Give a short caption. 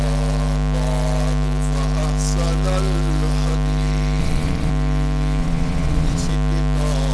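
Loud, steady mains hum and buzz that covers everything else. A man's voice comes through it faintly in short stretches.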